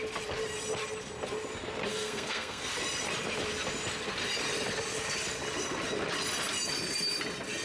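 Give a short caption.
Steel wheels of passenger cars rolling past on a curve: clattering over the rails with a steady flange squeal.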